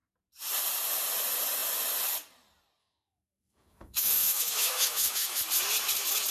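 Compressed air from a blow-gun nozzle hissing into a DLP projector's blower-fan vent in two blasts, the second longer and louder. Through the second blast the air flutters rapidly and a faint wavering whine comes from the fan being spun by the airflow, kept to about 10 to 15 PSI so that the fan does not overspeed.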